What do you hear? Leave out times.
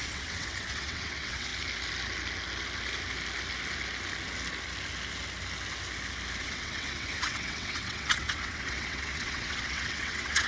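Several battery-powered Trackmaster toy train engines running on plastic track together, a steady whirring of small motors and gears.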